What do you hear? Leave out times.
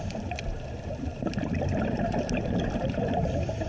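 Muffled underwater bubbling and gurgling of scuba divers' exhaled air, heard through a GoPro's waterproof housing; the noise is continuous, strongest in the low range.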